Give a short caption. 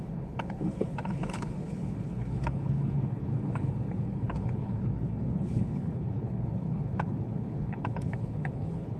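Car's engine and tyres heard from inside the cabin: a steady low rumble while the car creeps forward in slow traffic, with a few faint, irregular clicks.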